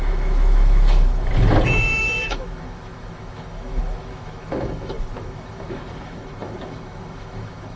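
A small river ferry's engine runs with a low rumble, then falls away about two and a half seconds in. A brief high squeal comes just before it drops. After that only a few light knocks are heard.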